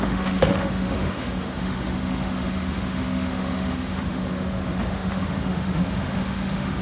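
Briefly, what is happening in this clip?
Hidromek HMK230 H4 crawler excavator's diesel engine running steadily with a held drone while it digs and swings loads of soil.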